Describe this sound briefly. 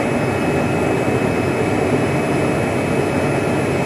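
CNC vibrating-knife cutting machine running as its oscillating blade cuts curves into drywall: a steady, even machine noise with a constant faint high whine.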